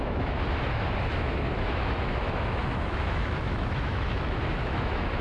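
Strong wind buffeting the microphone of a GoPro worn by a kitesurfer riding at speed across the water, a loud, steady rumble.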